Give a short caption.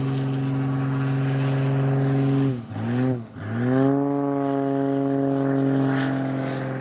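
Extra 300L aerobatic plane's six-cylinder Lycoming engine and propeller droning through a display routine.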